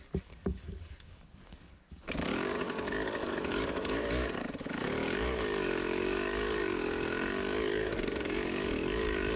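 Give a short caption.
Yamaha DT 80's small two-stroke single-cylinder engine. A few knocks come first.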